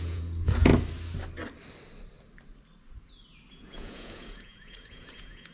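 A steady low hum with one loud thump about half a second in, both cutting off about one and a half seconds in. After that comes faint handling of a slimy razor wrasse being cleaned by hand, with a faint high steady tone in the background.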